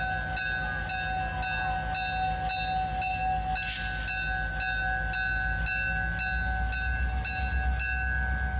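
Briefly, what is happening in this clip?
EMD GP30 diesel locomotive approaching.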